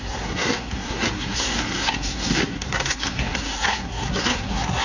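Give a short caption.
Freezer frost crunching as it is bitten and chewed close to the microphone: a steady run of irregular, crisp crunches.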